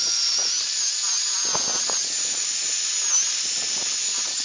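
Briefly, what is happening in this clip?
Bosch electric drill running a wire wheel against a steel G-clamp, scratching off rust and old paint down to bare metal. A steady high motor whine whose pitch wavers as the wheel is pressed and eased on the metal.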